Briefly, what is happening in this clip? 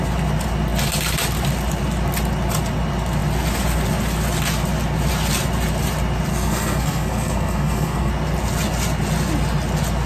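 Wrapping crinkling and rustling as a fishing rod is unwrapped by hand.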